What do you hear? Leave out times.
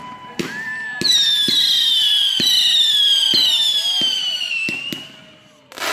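Fireworks.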